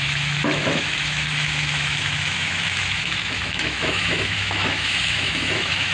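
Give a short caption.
Chili sambal sizzling steadily as it fries in oil in a steel wok.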